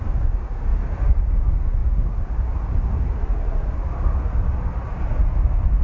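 Twin-engine jet airliner taxiing, its engines running with a steady hum that grows a little stronger partway through, under a heavy low rumble of wind on the microphone.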